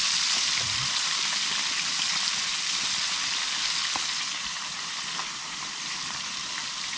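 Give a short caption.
Small river fish frying in very hot oil, a steady high sizzle with scattered small pops.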